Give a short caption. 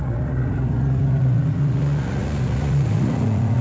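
Yamaha 250 V6 outboard motor accelerating the boat from low speed.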